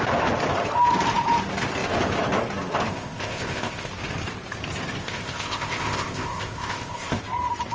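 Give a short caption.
Zebra doves (perkutut) singing in aviary cages: rapid runs of short, staccato cooing notes at a steady pitch.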